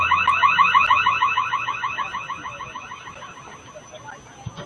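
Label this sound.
marching band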